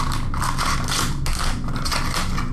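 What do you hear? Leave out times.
Topps Museum Collection trading-card packs being torn open, their wrappers crinkling and crackling irregularly as the cards are handled.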